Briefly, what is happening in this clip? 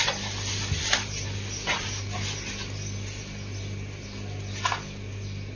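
Hands rubbing and squeezing damp semolina and flour in a wooden bowl: soft, irregular rustling strokes as warm water is gathered into the dough with the fingers. A steady low hum runs underneath.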